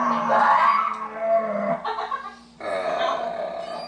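A person making a drawn-out, growling, animal-like vocal noise, breaking off briefly a little under three seconds in and then starting again.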